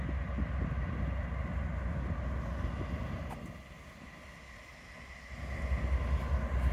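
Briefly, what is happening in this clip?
Diesel-electric freight locomotives running with a low engine rumble.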